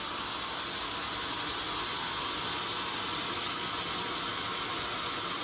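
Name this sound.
sawmill saw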